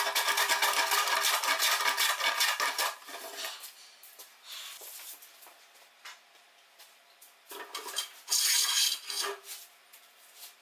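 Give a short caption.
Metal hand plane shaving across a laminated wooden benchtop in quick back-and-forth strokes, a scraping hiss with a metallic edge.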